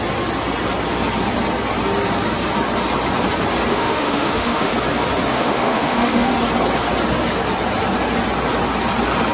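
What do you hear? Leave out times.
Several postwar Lionel O-gauge trains running together on three-rail track: a steady rumble of wheels and motors.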